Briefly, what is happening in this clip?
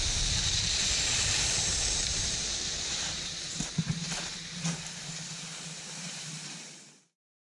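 Wind buffeting an action camera's microphone over the hiss of skis sliding on packed snow.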